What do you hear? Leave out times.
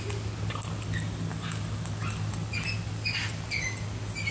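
Java macaque grooming at close range: faint, irregular small clicks and smacks of her lips and tongue as she picks through hair.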